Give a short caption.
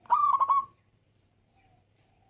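Zebra dove (perkutut) singing its stuttering coo.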